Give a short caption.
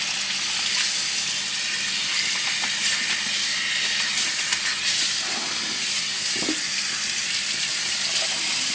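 Water spraying steadily from a handheld shampoo-basin shower head over a man's hair and scalp, a continuous hiss, with a few faint clicks as the hair is rinsed.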